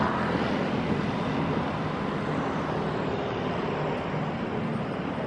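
Street traffic: motorbikes and cars running along a city road, a steady hiss of tyres and engines that swells as traffic passes about half a second in, then eases off.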